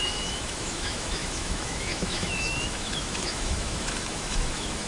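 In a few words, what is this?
bird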